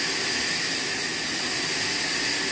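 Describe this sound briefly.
Horizontal band sawmill running steadily as its blade saws through a large padauk log. It makes a continuous high-pitched hiss with several steady whining tones.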